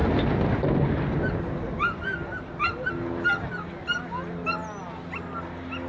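Rolling boom of a ship's salute cannon dying away, with a second, smaller report about a second in. Then a dog whimpers and yips in a run of short, high cries.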